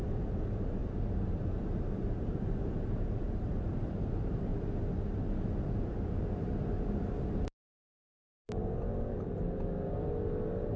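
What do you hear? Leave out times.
2020 Audi RS6's twin-turbo V8 at full throttle, its note climbing slowly in fifth gear at high speed.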